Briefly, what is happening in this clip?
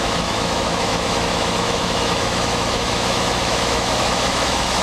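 Volvo FMX 460's 13-litre diesel engine running under way through a broken, straight-through exhaust, loud and steady, its note changing pitch several times.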